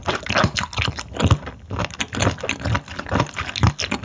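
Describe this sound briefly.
Close-miked chewing of raw seafood sashimi (horn conch, sea squirt and scallop), with wet, crunchy bites.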